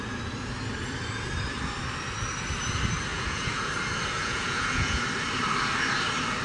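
Pilatus PC-24's twin Williams FJ44-4A turbofan engines running at taxi power as the jet rolls in. A high whine that slowly rises in pitch and grows louder, over a low rumble.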